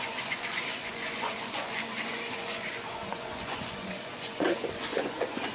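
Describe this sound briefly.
Steel trowel scraping and smoothing wet cement mortar along a cornice.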